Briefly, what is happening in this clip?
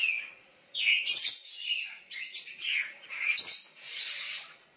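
Lovebird singing in long runs of shrill chirps and twitters.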